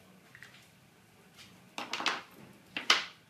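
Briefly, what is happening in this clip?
Metallic clanks and rattling from a bench vise and a length of perforated steel cable tray.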